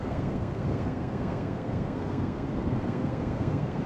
crashing waves
the city, the country & me: october 5, 2010
5 October 2010, 17:01